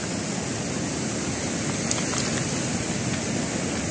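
Rough sea surf breaking and washing onto a pebble beach: a steady rushing noise.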